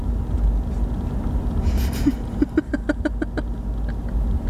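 Steady low rumble inside a car's cabin in slow traffic, with a short burst of laughter, a quick run of short 'ha' pulses, about two and a half seconds in.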